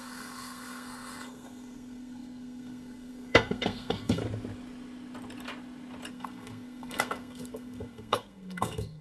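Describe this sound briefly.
Heat gun blowing hot air onto a remote's label to soften its adhesive: a steady rush of air over a constant motor hum.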